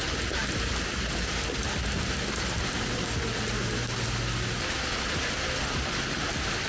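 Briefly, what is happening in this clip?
Steady rain falling on the ground and lawn, an even hiss with many small drop ticks scattered through it.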